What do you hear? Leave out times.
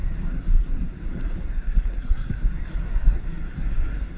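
Skis running through deep fresh snow, heard close up: a steady swishing hiss under a constant low rumble with frequent short thumps, the kind of buffeting that wind and the run itself put on a body-worn microphone.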